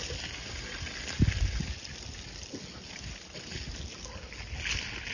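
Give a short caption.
Water spraying from a garden hose with a steady hiss, over a low outdoor rumble.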